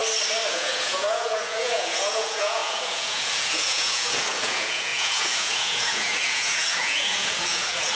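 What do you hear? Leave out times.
Radio-controlled 4x4 short-course trucks running on an indoor dirt track, a steady hiss of motors and tyres, with indistinct voices in a large hall.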